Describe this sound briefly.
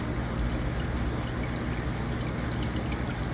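Aquarium filter water trickling steadily, over a low steady hum.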